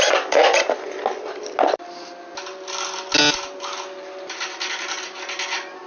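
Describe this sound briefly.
Hand tools and wire being worked by hand: scattered sharp clicks, clinks and snips of steel wire against diagonal cutting pliers.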